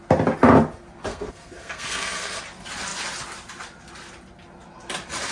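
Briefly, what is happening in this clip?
Cardboard packaging insert and plastic wrapping being handled: plastic bags and bubble wrap rustling and crinkling in long stretches, with a few sharp knocks of handled cardboard.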